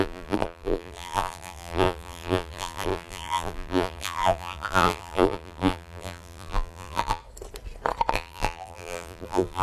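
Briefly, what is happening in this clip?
Hard clear ice being bitten and chewed close to a clip-on microphone: a steady run of sharp, irregular crunches as chunks of ice ball crack between the teeth.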